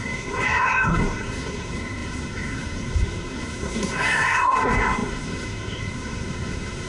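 Tabby cat meowing twice while being mobbed by playful puppies: two drawn-out calls that rise then fall in pitch, the second longer and louder, with a soft thump between them.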